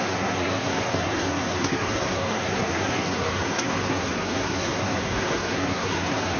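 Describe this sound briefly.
Aquarium air bubbler stream running: steady bubbling water noise with a low steady hum underneath.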